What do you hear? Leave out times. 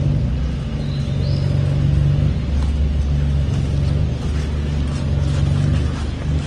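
A steady low rumble, engine-like, rises and falls slightly throughout.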